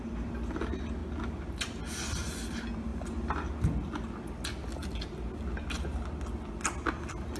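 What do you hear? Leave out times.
Close-up mouth sounds of a man chewing and gnawing meat off a fried chicken drumstick bone: scattered small clicks, smacks and crunches.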